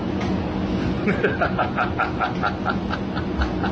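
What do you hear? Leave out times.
A bear knocking about a convenience store's candy rack.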